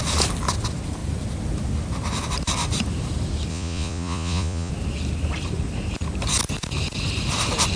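Shimano Stradic spinning reel being cranked to retrieve a lure, a soft scraping whir broken by a few sharp clicks.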